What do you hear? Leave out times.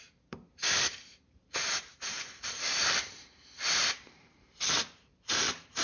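Compressed-air blow gun firing about a dozen short, loud blasts of air through the carburetor of a Honda EG1400 generator to clear its jets and passages after cleaning.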